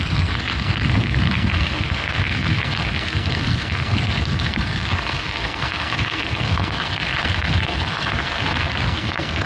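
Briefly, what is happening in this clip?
Mountain bike tyres crackling and crunching over a loose gravel road while riding, a dense, steady patter of small clicks, with an uneven low rumble of wind on the microphone.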